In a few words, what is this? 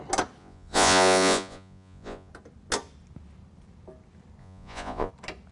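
impact driver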